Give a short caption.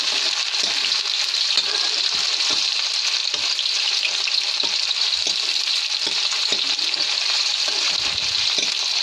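Sliced onions sizzling steadily in hot oil in a kadhai, with a steel ladle knocking and scraping against the pan as they are stirred. The onions are being fried until light golden.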